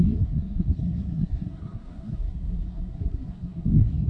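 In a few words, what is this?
beagle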